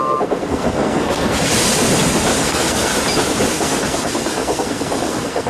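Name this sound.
train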